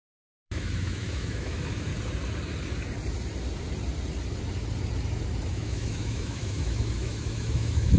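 Steady rushing outdoor noise, starting suddenly about a second in, of water from a small rock waterfall mixed with a low wind rumble on the microphone; a louder bump near the end.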